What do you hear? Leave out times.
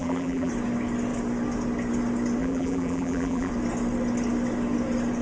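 Aquarium filter running in a turtle tank: steady water bubbling and trickling over a constant motor hum.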